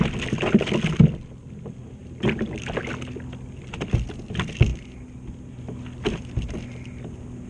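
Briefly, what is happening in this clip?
A spotted seatrout being landed in a plastic sit-on-top kayak.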